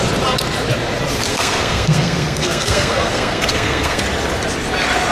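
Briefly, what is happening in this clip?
Badminton rally in an indoor arena.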